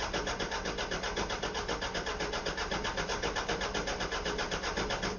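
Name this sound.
engine starter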